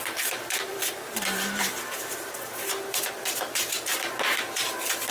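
A deck of tarot cards being shuffled by hand: a quick, irregular run of sharp clicks and flicks.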